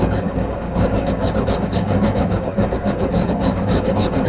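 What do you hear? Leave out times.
Coloring on paper.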